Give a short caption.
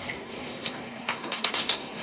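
Hands being washed at a plastic utility sink, with scattered small splashes and rubbing.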